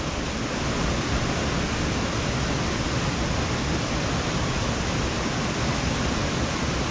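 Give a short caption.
A steady, loud rushing noise like heavy hiss, even across low and high pitches, that hardly changes.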